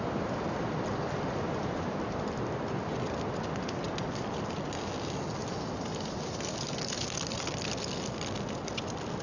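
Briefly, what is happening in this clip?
Outdoor city street ambience.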